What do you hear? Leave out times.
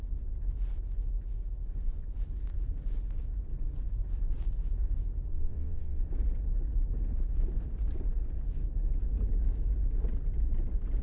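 A car driving along a road, heard from on board: a steady low rumble of road and engine noise.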